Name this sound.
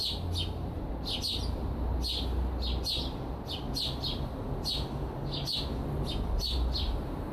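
bird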